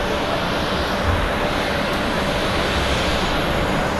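Boeing 767-300 jet airliner landing: a steady rushing noise of its jet engines and airflow as it touches down and rolls out on the runway.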